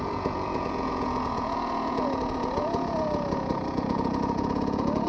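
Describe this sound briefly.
KTM EXC 300 two-stroke single-cylinder engine heard from on the bike.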